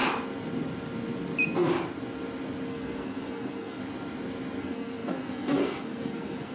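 Steady hum of a Thunder Laser CO2 engraver standing ready, with three sharp clicks as buttons on its control panel are pressed to load and start a rotary test job, and a short high beep a little under one and a half seconds in.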